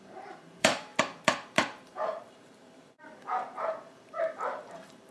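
A plastic slotted skimmer knocked four times in quick succession against a metal rim, shaking off thick coconut cream.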